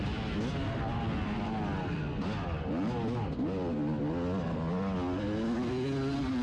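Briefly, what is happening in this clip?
Yamaha YZ250 two-stroke motocross engine ridden hard.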